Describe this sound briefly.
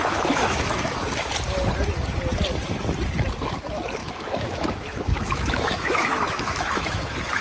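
Water sloshing and splashing around horses' legs as they wade through shallow sea water, with wind buffeting the microphone.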